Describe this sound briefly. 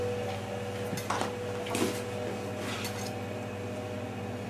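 A few light clicks and scrapes of a knife blade against a plastic cutting board as thin slices of smoked salmon are laid out, over a steady background hum.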